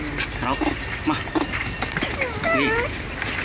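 Macaques calling: a string of short high squeaks and chirps, then a longer wavering squeal about two and a half seconds in.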